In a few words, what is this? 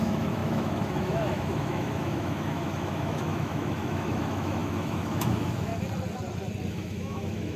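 engine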